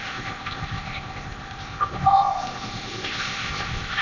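Steady hiss of water spraying and splashing from a pool's water-play structure, with a short call from a voice about two seconds in.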